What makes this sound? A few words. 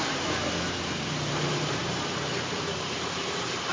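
machine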